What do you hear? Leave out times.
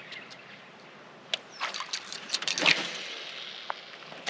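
Birds calling: scattered chirps and short whistles.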